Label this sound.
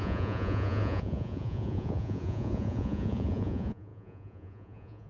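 traffic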